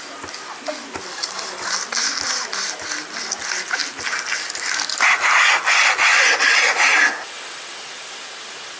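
Chef's knife sawing back and forth through the crisp roasted skin and meat of a stuffed turkey roll on a wooden board, a rasping scrape with each stroke. The strokes grow louder, and a run of about six strong ones near the end stops suddenly.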